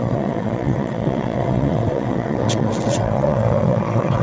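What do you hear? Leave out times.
Golf cart rolling along a paved path: a steady rumble of the ride.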